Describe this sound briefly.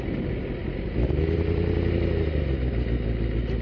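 1995 Kawasaki ZX-6R's inline-four engine running under way, its pitch climbing several times as the bike accelerates.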